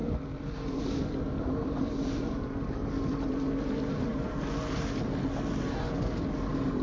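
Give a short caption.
Jet ski engine running at speed over a choppy sea, with wind buffeting the microphone and water spray hissing.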